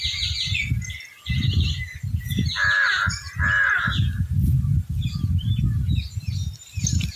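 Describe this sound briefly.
Birds calling in the open.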